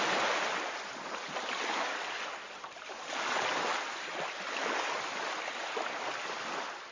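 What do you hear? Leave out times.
Ocean surf sound.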